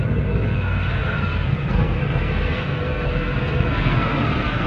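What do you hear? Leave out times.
Propeller airliner's piston engines droning through the landing approach and rollout.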